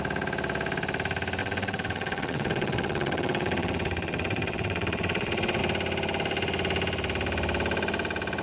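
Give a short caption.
Fishing boat's engine running steadily, a constant drone that holds its speed throughout.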